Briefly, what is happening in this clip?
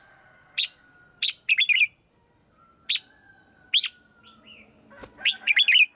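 Red-whiskered bulbul calling.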